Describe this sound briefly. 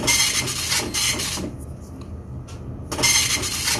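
Old office printer running, a fast train of rasping strokes over a steady low hum.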